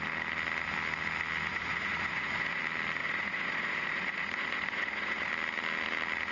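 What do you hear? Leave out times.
Cessna 172's piston engine and propeller running steadily at power, heard from outside the cabin with wind rushing over the microphone.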